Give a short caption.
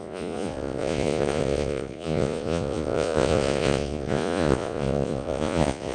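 A modified car engine revved repeatedly, its pitch climbing and falling.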